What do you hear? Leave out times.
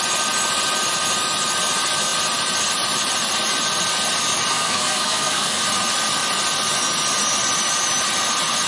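Eurocopter AS365 N2 Dauphin helicopter running on the ground, its twin Turbomeca Arriel turboshaft engines giving a steady high turbine whine over the rush of the turning main rotor.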